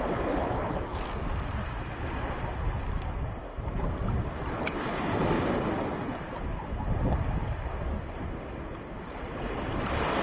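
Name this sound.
waves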